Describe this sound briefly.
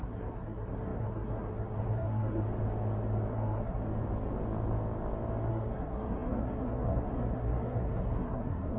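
Motorcycle engine running as the bike rides through city traffic, its pitch shifting as it slows and speeds up.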